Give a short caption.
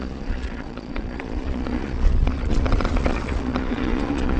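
Santa Cruz Bronson mountain bike rolling down a dry dirt trail: tyres running over dirt, scattered rattles and clicks from the bike, and wind rumbling on the camera microphone, with a steady hum underneath.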